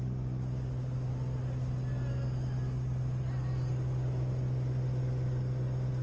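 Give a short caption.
Light aircraft's piston engine and propeller droning at a steady pitch, heard from inside the cabin during the climb, with air rushing past.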